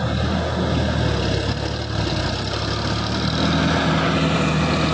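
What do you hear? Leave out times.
Sonalika DI 50 RX tractor's diesel engine running steadily under load as it drags a rotary tiller through paddy mud, puddling a flooded rice field.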